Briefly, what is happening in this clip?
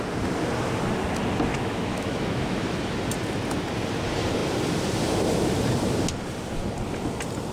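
Ocean surf breaking on the beach: a steady rushing wash, with some wind on the microphone. A couple of short knocks stand out.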